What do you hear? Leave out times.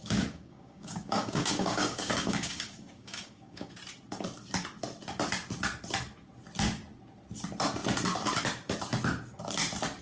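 Speed Stacks sport-stacking cups clattering on a stacking mat as they are rapidly stacked up and down.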